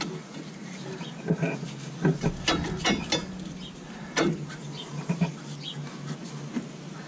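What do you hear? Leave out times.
Scattered metal clinks and knocks of hand tools and the sway bar bushing bracket being worked on a pickup's front axle.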